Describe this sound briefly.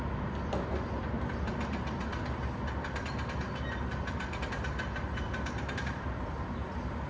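Idling semi truck and the steady noise of grain unloading from a hopper-bottom trailer into a pit, with a constant hum. Runs of clicks and rattles come from the hopper gate as it is cranked open.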